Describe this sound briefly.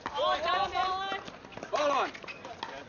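Pickleball paddles striking plastic balls, sharp hollow pops at irregular intervals from this and neighbouring courts.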